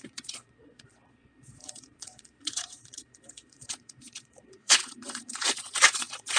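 Trading card pack wrappers being torn open and crinkled by hand, in several short rips with rustling between them, the loudest near the end.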